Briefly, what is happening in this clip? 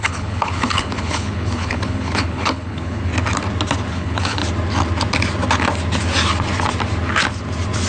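Hands handling a cardboard speaker box and a plastic-wrapped leaflet, with irregular scrapes, taps and rustles in clusters over a steady low hum.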